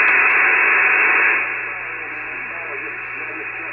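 HF transceiver's receiver on 40 metres giving out band static after the microphone is unkeyed, a hiss with the top end cut off. It comes in suddenly, stays loud for about a second and a half, then settles to a quieter steady hiss as he listens for a reply.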